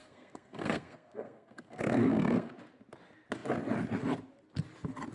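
Cardboard shipping case being torn open by hand: tape, plastic wrap and flaps ripping and scraping in several rough bursts, the loudest about two seconds in.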